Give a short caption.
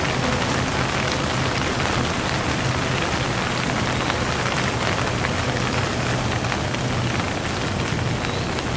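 Light rain falling steadily.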